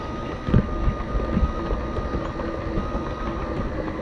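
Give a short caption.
Battery-powered G-scale model of a GE 25-ton diesel locomotive (Piko "Clean Machine") running along garden track. Its electric motor and gears keep up a steady two-tone whine over a low rumble, with occasional clicks and knocks from the running gear on the rails.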